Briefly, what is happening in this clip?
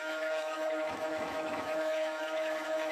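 Stick (immersion) blender running in a pitcher of raw soap batter, a steady motor whine, blending the white batter.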